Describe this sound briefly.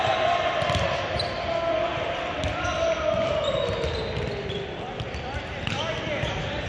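Volleyballs being struck and bouncing off a hardwood gym floor: irregular sharp slaps and thuds echoing around a large gym, over a steady chatter of players' voices.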